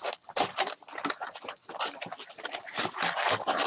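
Plastic shrink wrap and foil trading-card packs crinkling and rustling in hands as a box is unwrapped and its packs handled: a continuous run of irregular crackles.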